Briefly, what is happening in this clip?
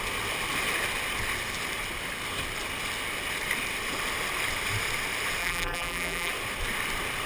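Whitewater rushing around a kayak as it runs a river rapid, heard close to the water from the bow.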